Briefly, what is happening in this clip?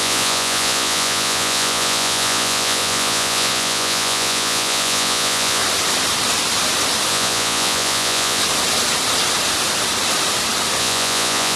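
A steady high hiss of even noise, like rushing water or rain.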